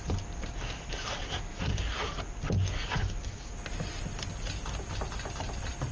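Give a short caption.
A stir stick scraping and tapping against the bottom and sides of a plastic mixing cup as pigmented casting resin is stirred. Irregular light scrapes and knocks.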